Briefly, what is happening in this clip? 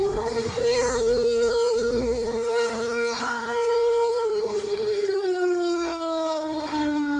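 Sentry 7V8 outdoor warning siren sounding the wailing attack signal, here used for the weekly fire test.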